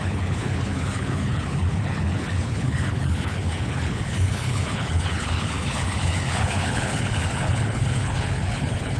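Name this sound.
freight train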